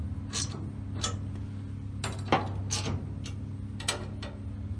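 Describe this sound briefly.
A dozen or so sharp metallic clinks and taps at irregular intervals as a hand tool works against a steel door frame being fitted to the car body, over a steady low hum.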